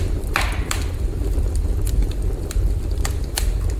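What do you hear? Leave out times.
Campfire burning with a steady low rumble, broken by about a dozen sharp, irregular crackles and pops from the burning wood.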